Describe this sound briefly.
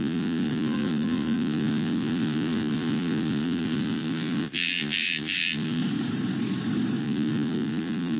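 Car cabin noise from a dashcam recording in city traffic: a steady low engine and road rumble.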